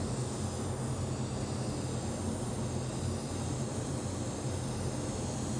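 Steady hum of a paint spray booth's exhaust fan, with the even hiss of an airbrush spraying candy paint onto a clear polycarbonate panel. The low hum is the loudest part.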